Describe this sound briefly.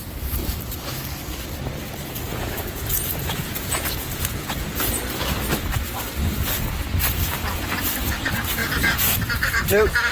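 Low wind rumble on the microphone through most of it.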